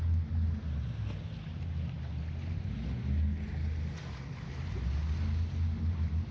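Wind rumbling on the microphone over choppy boat-wake waves washing and splashing against a lakeside seawall.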